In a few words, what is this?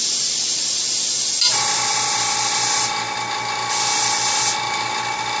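airbrush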